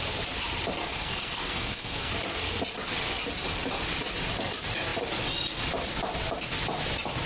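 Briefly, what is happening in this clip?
Mutton karahi sizzling in a black iron wok over a gas burner, with a long steel ladle scraping and clattering against the wok as the meat is stirred. The burner's flame adds a steady low rumble.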